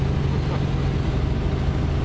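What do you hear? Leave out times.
Robinson R44 helicopter heard from inside the cockpit in flight: the steady drone of its six-cylinder Lycoming piston engine and rotors, a strong low hum that holds one pitch under a constant rushing noise.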